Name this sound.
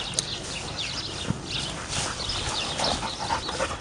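dog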